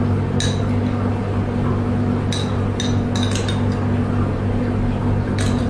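About six light, ringing clinks of glassware knocking together as strawberry pieces go into a tall long drink glass, over a steady low hum.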